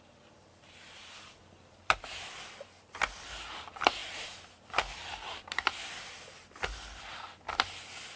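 A grooming brush drawn through a cat's fur in repeated short strokes, about one a second, starting about one and a half seconds in. Each stroke is a brief rasp that opens with a click.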